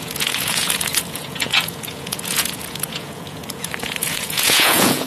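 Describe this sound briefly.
Rustling and crinkling of a nylon play tunnel's fabric.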